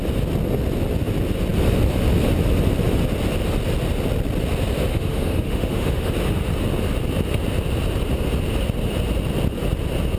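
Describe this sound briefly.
Motorcycle engine running steadily at road speed, heard from a camera mounted on the bike, with heavy wind rush on the microphone.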